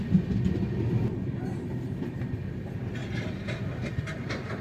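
Moving passenger train's wheels rumbling on the rails, a loud steady low rumble with faint clicks, starting suddenly just after the start.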